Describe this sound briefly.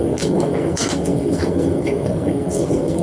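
Close-up chewing and wet mouth sounds of a person eating mixed fried rice and chicken by hand, with frequent small clicks and smacks, over a steady low hum.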